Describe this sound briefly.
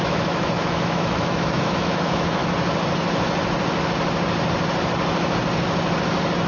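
Straight line wire drawing machine running: a steady mechanical hum from its motors and belt-driven capstan blocks.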